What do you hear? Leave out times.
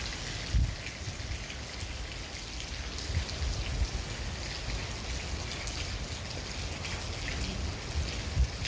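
Steady rain falling during a night thunderstorm, with scattered drops ticking sharply on a nearby surface.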